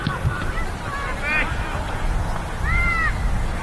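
Distant shouts from players and spectators across a football ground: a few short, rising-and-falling calls over a steady low outdoor rumble, with one sharp knock near the start.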